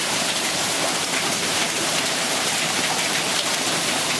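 Hail and rain pelting pavement and parked trucks: a dense, steady patter of small hailstones that does not let up.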